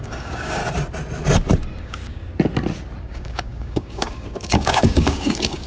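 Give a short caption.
A cardboard box being cut open with a utility knife and its flaps pulled back.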